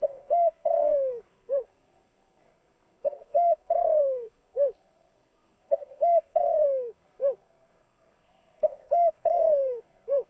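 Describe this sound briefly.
Spotted dove cooing: eight repeated phrases, each a couple of short coos, a longer coo falling in pitch and a short closing coo.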